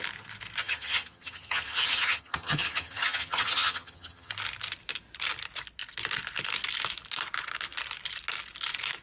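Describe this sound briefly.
Metal spoon stirring and pressing white slime packed with small plastic ring beads in a plastic bowl: dense crackling and clicking as the beads knock together and the slime crinkles.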